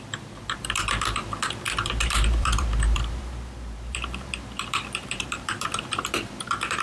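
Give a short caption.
Computer keyboard typing in bursts of rapid keystrokes with short pauses between them.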